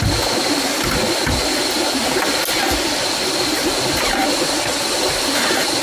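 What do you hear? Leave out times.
Irregular knocks and clicks of things being handled.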